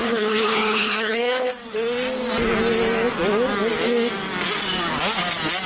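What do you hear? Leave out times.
Motocross bike engines racing on a dirt track, revs rising and falling again and again as the riders accelerate, shift and back off over jumps and turns.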